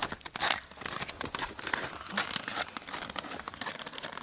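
Snowshoes crunching and scraping on crusty, icy snow in quick, irregular steps.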